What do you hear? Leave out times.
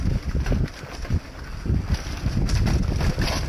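Wind buffeting the microphone during a fast mountain-bike descent, with a steady low rumble of tyres rolling over a dirt trail and frequent short knocks and rattles as the bike hits bumps.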